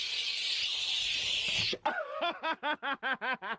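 A man's loud, long hissing breath, then from about two seconds in a rapid theatrical cackle of short pitched 'ha' sounds, about five a second, each rising and falling in pitch.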